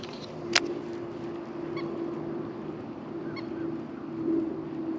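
Steady low hum of a bass boat's electric trolling motor, with one sharp click just under a second in and a few faint, short high-pitched calls spaced a second or two apart.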